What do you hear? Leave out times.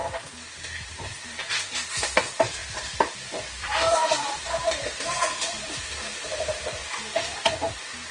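Stir-fry of stink beans (petai), torch ginger and anchovies sizzling in a hot pan while a utensil scrapes and knocks against the pan, stirring the seasoning through.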